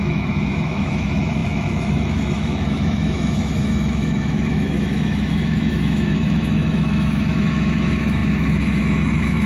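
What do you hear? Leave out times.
Tractor engine running steadily with a bush hog rotary cutter hitched behind, growing gradually louder as it comes closer.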